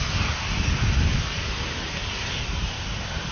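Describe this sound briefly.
Boeing 737-800's CFM56-7B jet engines running at taxi thrust, a steady hiss.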